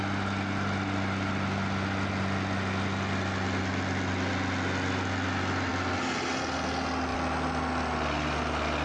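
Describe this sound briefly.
Schlüter tractor's diesel engine running steadily.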